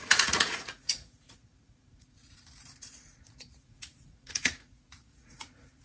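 Scissors snipping through sticker paper in the first second, followed by light paper handling and a single sharp tap a little under five seconds in.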